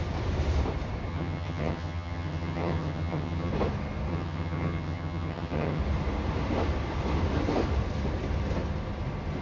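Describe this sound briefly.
Cabin sound of a JR 211 series electric train running along the line: a steady low rumble of wheels on rail with a faint steady hum, and repeated clicks as the wheels pass over rail joints.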